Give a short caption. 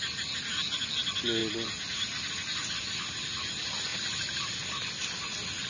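Frogs croaking outdoors at night after heavy rain, over a steady high-pitched whine.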